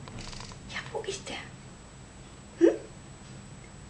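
A domestic cat's short meow that slides up in pitch, about three seconds in. A few brief, softer sounds come about a second in.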